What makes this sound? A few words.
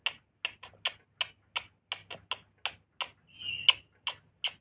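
finger snapping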